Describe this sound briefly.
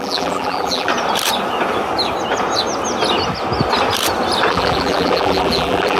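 Small birds chirping and singing over the low, steadily growing sound of a distant steam locomotive, a Black Five, approaching under steam, with a few sharp clicks.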